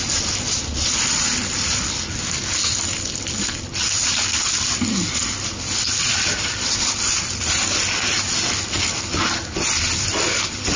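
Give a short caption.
Plastic-gloved hands picking apart fried chicken and rice on an opened paper food wrapper.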